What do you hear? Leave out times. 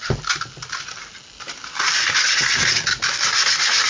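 A soft knock.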